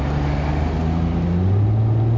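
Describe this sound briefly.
Plymouth Prowler's 3.5-litre V6 running under way as the car accelerates gently, heard from the open cockpit.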